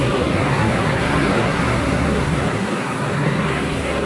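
Fire engine's motor running steadily to drive the hose pumps, under a continuous rushing noise of water spray and the burning tanker.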